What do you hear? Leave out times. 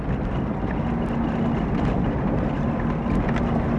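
Car driving on a mountain forest road, picked up by a dash camera: a steady engine and tyre rumble with many short clicks and knocks from the road surface.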